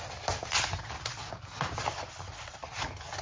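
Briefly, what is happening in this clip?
Paper notebook inserts being handled and slid into a leather Traveler's Notebook cover: soft paper rustling with several sharp taps and clicks scattered through it.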